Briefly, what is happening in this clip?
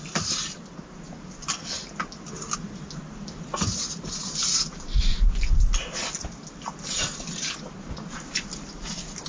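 People eating a meal: chewing, with scattered small clicks and knocks of plates and utensils.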